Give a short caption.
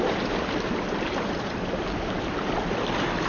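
Sea water washing and sloshing around shoreline rocks, a steady rush of surf.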